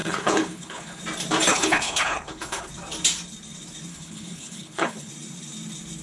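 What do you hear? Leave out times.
Air being purged from a hot-water (hydronic) heating zone: water and trapped air rushing through the copper piping and out the purge hose, with irregular crackles and pops from the air. The crackling is the sign of a lot of air still in the system.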